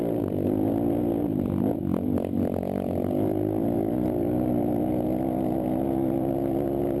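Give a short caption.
Honda CRF dirt bike engine being ridden.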